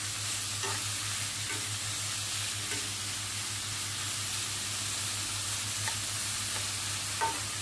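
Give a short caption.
Onion, garlic and diced raw chicken breast sizzling in bacon fat in a frying pan, with a plastic spatula stirring, scraping and knocking against the pan.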